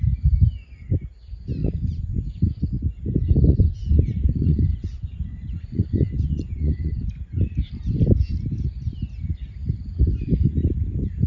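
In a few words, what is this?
birds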